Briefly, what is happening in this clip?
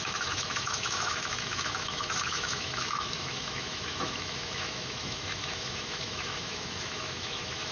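Seafood-boil butter sauce simmering in a stainless steel pan with a steady faint sizzle.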